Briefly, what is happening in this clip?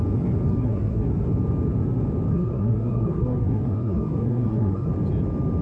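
Cabin noise inside a CRJ-900 regional jet in descent: a steady, loud rumble of airflow and its rear-mounted GE CF34 turbofans, with a thin steady whine just above 1 kHz.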